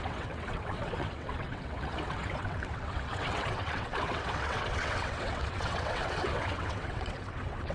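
Small river waves lapping and splashing at the shoreline in uneven surges, over a low steady rumble.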